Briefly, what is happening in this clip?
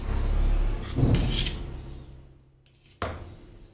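A knife cutting a freshly set milk-cake sweet into pieces in its plate, scraping and rasping against the plate with many small clicks.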